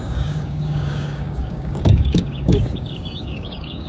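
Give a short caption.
Birds chirping and singing in the background.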